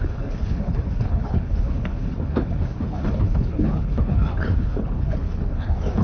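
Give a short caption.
Wind buffeting the microphone on a small boat on open water, a steady low rumble, with scattered light clicks and taps.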